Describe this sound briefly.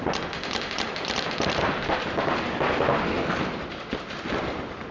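Paintball markers firing rapid strings of shots.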